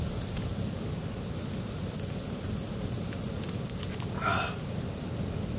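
A man gulping down a 16-ounce can of beer in one long drink, then lowering it with a short breath out about four and a half seconds in. A steady low background hum and faint high ticks run underneath.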